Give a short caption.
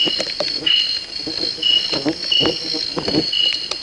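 Night insects calling: a steady high-pitched trill of crickets or katydids.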